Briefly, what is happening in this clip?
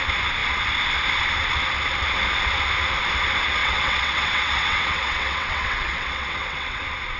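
Wind rushing over the microphone of a camera on a bicycle descending a mountain road at speed.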